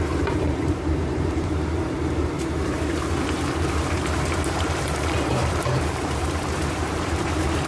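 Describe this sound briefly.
Chicken, carrots and celery simmering in tomato sauce in a non-stick pan: a steady bubbling with a constant low hum underneath.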